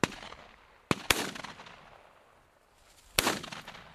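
Shotgun shots at birds: four sharp reports, one just after the start, two in quick succession about a second in, and one at about three and a half seconds, each trailing off in a short echo.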